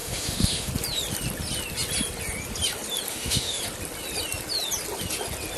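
Small songbirds giving many short, high chirps and twitters over the steady rush of a shallow river running over rocks.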